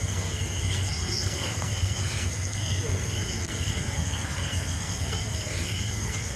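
Crickets and other insects chirping in a steady night chorus, several rapid pulsed trills at different pitches, over a low steady hum.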